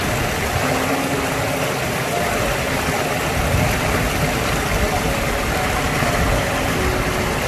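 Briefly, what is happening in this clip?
Small waterfall splashing over rocks into a shallow pool, a steady rushing of water.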